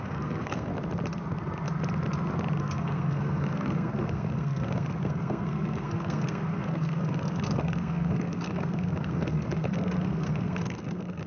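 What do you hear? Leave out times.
Steady road noise recorded from a camera mounted on a moving bicycle.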